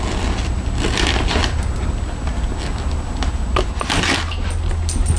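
Gift-wrapping paper rustling and crinkling in a few short rustles as a standard poodle noses and mouths a wrapped rubber chicken toy, the loudest about four seconds in.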